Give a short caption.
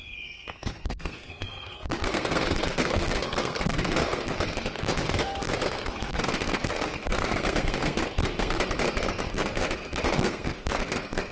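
Aerial fireworks going off in rapid succession. A few sharp bangs with falling whistles come first.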